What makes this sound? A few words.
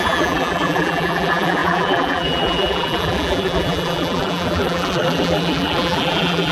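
hydraulic pump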